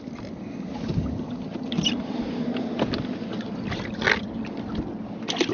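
A walleye being lowered into a fishing boat's livewell: a few short knocks and splashes over a steady low hum.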